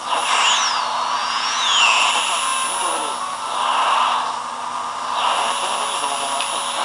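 Shortwave broadcast heard through a homemade 1T4 regenerative receiver: hissing static with a muffled station under it. About half a second in, whistles slide down and back up in pitch while the set is tuned between two stations only 10 kHz apart.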